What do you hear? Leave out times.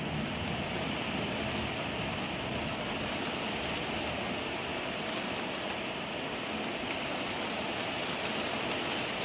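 Torrential rain pouring down steadily in a storm, an even hiss of heavy rainfall with a few faint ticks of drops.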